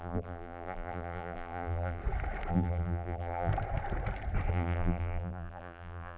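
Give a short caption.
Muffled underwater sound picked up by a camera in a waterproof housing: water gurgling and sloshing around it, with irregular dull knocks and surges as the diver moves and handles the net.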